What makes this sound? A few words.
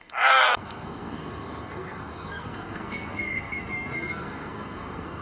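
heron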